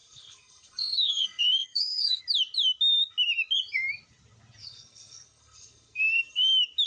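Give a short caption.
Oriental magpie-robin singing.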